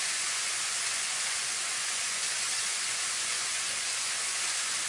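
Chicken and vegetable kebabs sizzling on a stovetop griddle: a steady frying hiss.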